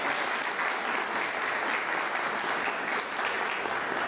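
Applause from a small group of people, many hands clapping in a dense, steady patter that thins out at the very end.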